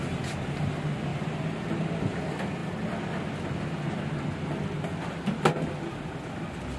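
Steady low hum of street traffic, with one sharp click about five and a half seconds in.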